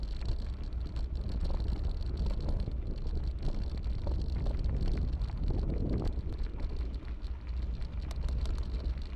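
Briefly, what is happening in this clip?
Mountain bike rolling along a gravel dirt road: tyres crunching over the stones.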